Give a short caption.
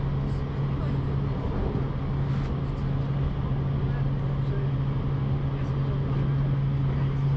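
Electric limited-express train, 383 series, heard from inside the passenger car while running at speed.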